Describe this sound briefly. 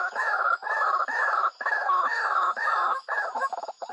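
White-breasted waterhen calling.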